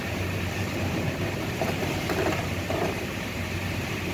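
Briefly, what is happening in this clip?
A steady low hum of workshop background.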